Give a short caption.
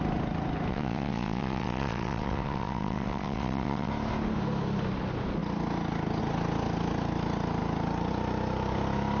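Go-kart's small engine running under load as the kart is driven, its pitch rising and falling as the throttle opens and closes.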